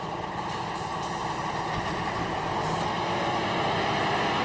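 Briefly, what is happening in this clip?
Tatra truck's diesel engine running as the truck comes over the dune crest and down the sand slope, growing gradually louder as it approaches.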